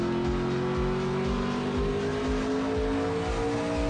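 V8 engine of a Toyota Camry ARCA stock car at racing speed, heard from inside the car. Its note climbs steadily as the car accelerates down the straight, then drops sharply near the end as the driver lifts for the turn.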